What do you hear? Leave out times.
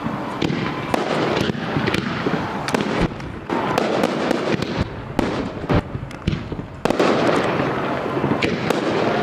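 Aerial fireworks display: shells bursting in quick succession, many sharp bangs over continuous crackling and rumble.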